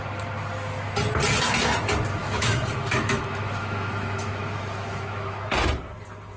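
Kitchen handling sounds: cookware and utensils clatter for a couple of seconds, then near the end a single loud thump like a door being shut, over a steady low hum.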